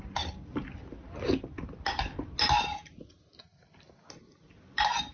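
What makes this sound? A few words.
chewing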